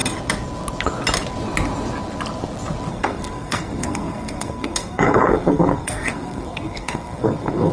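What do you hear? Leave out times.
Handling of a glass fermentation jar as its lid is popped off and a hand works inside it: scattered clinks, clicks and knocks of glass and plastic, some louder than others, at irregular intervals.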